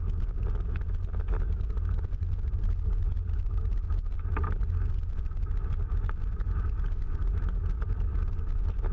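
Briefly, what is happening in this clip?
Quest velomobile rolling fast over a gravel path: a loud, steady low rumble of tyres and air through the fibreglass shell, with scattered small clicks of gravel.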